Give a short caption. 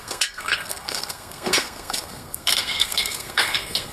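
A zippered padded carry case being handled and opened, with rustling and a string of short clicks and knocks as the cast-iron pot-lid griddle is taken out and set down on dry grass.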